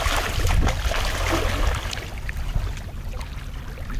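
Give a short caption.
Shallow water splashing and sloshing around a person's legs as he wades, in irregular swells, over a steady low rumble.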